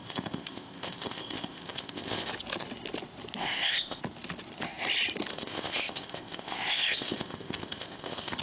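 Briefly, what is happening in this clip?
Birds feeding on scattered seed: a dense patter of pecking taps, with a few short, high chirps now and then.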